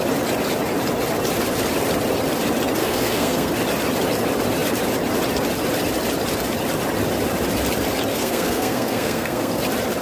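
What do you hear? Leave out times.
Steady heavy rain, a dense even hiss with no break.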